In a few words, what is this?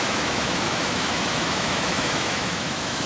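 river weir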